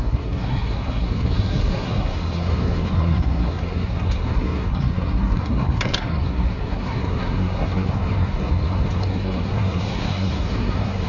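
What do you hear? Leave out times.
Peugeot 205 1.6's four-cylinder petrol engine pulling the car along, heard from inside the cabin as a steady low drone mixed with tyre and road noise.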